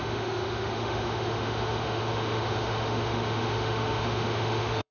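Ribon RUR 1000 hydraulic cylindrical grinder running idle, a steady electric machine hum. It cuts off abruptly near the end.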